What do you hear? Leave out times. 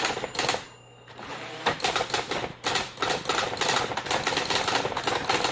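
Smith-Corona Electra C/T electric typewriter being typed on fast.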